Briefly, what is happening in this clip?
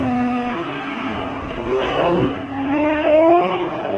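Lamborghini Aventador SVJ's V12 engine accelerating hard, its pitch climbing in steps through several gear changes.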